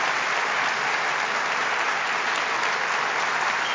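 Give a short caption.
Large audience applauding steadily.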